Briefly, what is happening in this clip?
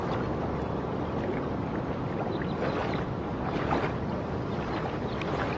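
Lakeside ambience: a steady hiss of wind and lapping lake water.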